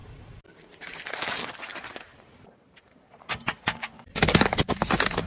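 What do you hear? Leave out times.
A car tyre rolling over and crushing small objects, plastic toys among them.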